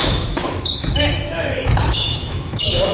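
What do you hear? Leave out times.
Badminton play in a large gym hall: repeated sharp racket strikes on the shuttlecock and thuds of footsteps on the wooden court, with players' voices echoing in the hall.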